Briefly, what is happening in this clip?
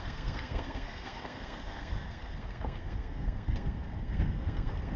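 Downhill mountain bike rolling fast over a rocky trail covered in dry leaves: tyres on dirt and leaves, with frequent rattles and knocks from the bike over the bumps. Heavy wind rumble on the GoPro's microphone.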